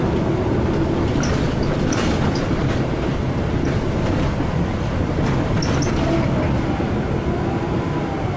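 Cabin noise inside a NABI 416.15 transit bus under way: the steady hum of its Cummins ISL9 diesel and drivetrain with road noise, broken by several sharp clacks, the loudest about one and a half seconds in.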